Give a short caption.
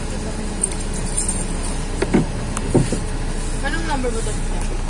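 Inside a stationary car's cabin: a steady low vehicle rumble.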